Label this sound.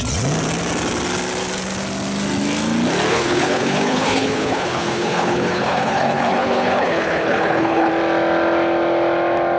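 car engine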